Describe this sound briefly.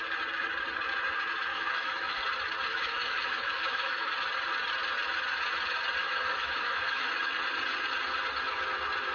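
ESU LokSound decoder's diesel switcher engine sound playing through the HO locomotive's small speaker.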